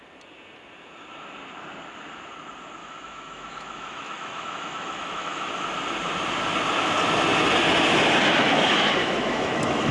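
Single locomotive running light along the track, its rumble and wheel noise growing steadily for about eight seconds as it approaches, peaking as it passes close by, then falling away. A brief low rushing burst follows near the end.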